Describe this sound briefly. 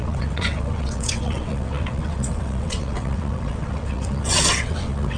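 Close-up wet eating sounds: scattered lip smacks and chewing clicks from people eating saucy chicken feet and rice by hand.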